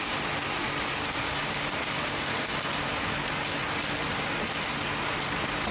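Hot oil sizzling and crackling steadily around cheese-filled bread slices frying in a pan on low heat, with a couple of light clicks from a turner against the pan.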